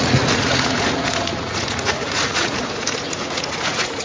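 Clear plastic bag of popcorn crinkling and rustling in a hand: a steady run of small crackly clicks, with one sharper click just after the start.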